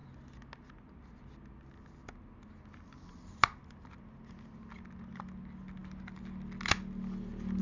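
Clear plastic clamshell case holding two DDR2 laptop memory modules being pried open by hand: a few sharp plastic clicks and snaps, the loudest about three seconds in and again near the end, with faint rustling and small ticks between, over a low steady hum.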